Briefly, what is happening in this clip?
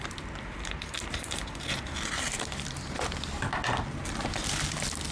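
Plastic packaging crinkling and rustling as it is handled.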